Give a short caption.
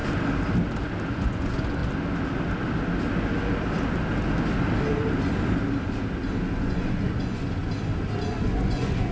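Steady engine and road noise of a car, heard from inside the cabin while driving.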